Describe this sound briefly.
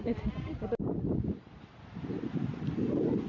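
People's voices talking in the background.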